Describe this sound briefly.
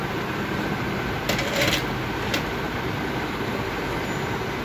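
Hitachi LCD projector's cooling fans running with a steady whoosh, the projector powered up and working after its temperature-fault repair.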